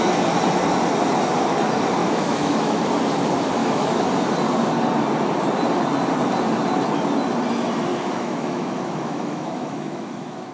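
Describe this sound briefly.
JR West 201 series electric commuter train running along a station platform.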